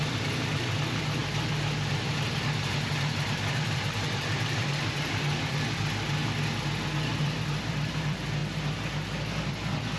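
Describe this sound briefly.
LS-swapped 4.8-litre V8 in a Mustang GT idling steadily through its aftermarket exhaust, running loud, with no clear revs.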